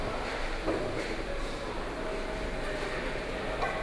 Power Station of Art, Shanghai - Erection of power lines
Construction workers are arranged exhibition, the third floor, The museum exhibition is arranged, Binaural recording, Zoom H6+ Soundman OKM II (Power Station of Art 20131130-1)